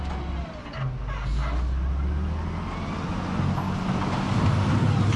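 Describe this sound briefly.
Diesel engine of a JCB backhoe loader running under load while it clears snow off the road, its engine note shifting a few times as it works.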